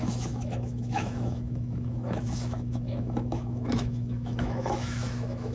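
Light handling noises from a cardboard box: scattered small clicks and soft rustles, with one sharper click near the end, over a steady low electrical hum.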